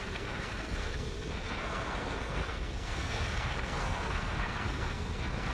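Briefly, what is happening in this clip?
Wind buffeting an action camera's microphone with the hiss and scrape of skis on packed snow, as a skier runs down a groomed slope.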